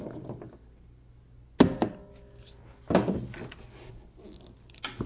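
Small clicks and scrapes of a screwdriver loosening a hose clamp on a golf cart's fuel line, then two sharp knocks from the tool and parts being handled, one about one and a half seconds in (the loudest) and one a little over a second later.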